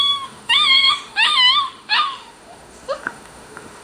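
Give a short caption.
Afghan Hound puppy whining.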